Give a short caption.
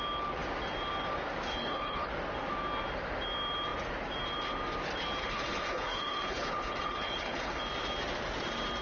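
Construction vehicles' reversing alarms beeping over and over, two alarms at different pitches, over a steady background rumble of engines.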